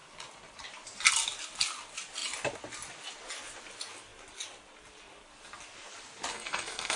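A dog crunching and chewing a potato crisp: sharp, irregular crunches, loudest about a second in, then a quieter stretch and a few more crunches near the end.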